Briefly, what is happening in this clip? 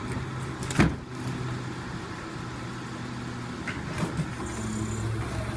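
Diesel rear-loader garbage truck, a Leach body on a Crane Carrier chassis, running in place while plastic garbage carts bang against the back of the hopper.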